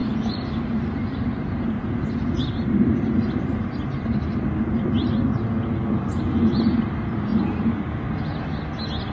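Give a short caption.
Small birds chirping in short, scattered calls over a steady low rumble of outdoor background noise.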